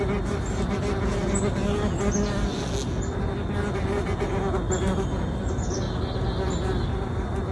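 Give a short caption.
A wasp buzzing its wings at close range while standing on a knit sleeve.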